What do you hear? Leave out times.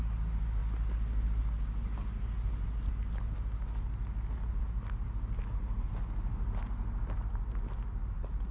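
Steady low rumble of a motor vehicle's engine running nearby, over outdoor traffic noise, with scattered light ticks.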